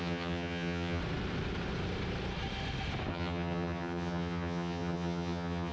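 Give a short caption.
Gasoline Sodi go-kart engine running hard on track, heard close up from the driver's helmet, its pitch rising and falling as it revs up on the straights and drops off into corners.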